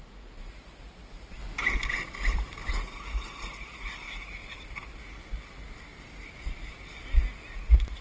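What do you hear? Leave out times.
RC monster truck driving over sand with the microphone on board.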